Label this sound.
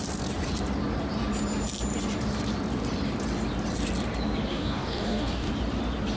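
dried petals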